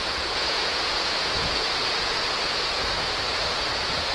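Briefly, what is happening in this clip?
Steady rush of fast-flowing river rapids heard through the woods.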